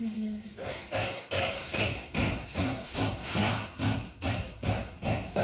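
A woman's voice chanting a prayer aloud. It opens with one long held note that falls slightly, then goes into a quick, even run of syllables, about three a second.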